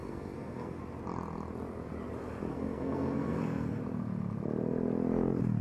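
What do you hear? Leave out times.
Motor vehicles on the road heard from a moving bicycle.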